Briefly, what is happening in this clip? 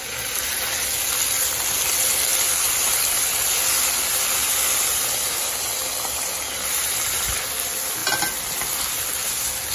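Spinach frying in a hot pan, a steady sizzle with a few light clicks.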